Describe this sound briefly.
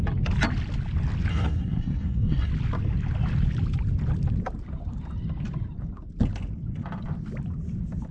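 Low rumble of wind and water around a fishing boat.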